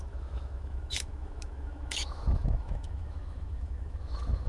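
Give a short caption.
Hand-held camera and light rig being handled close to the microphone.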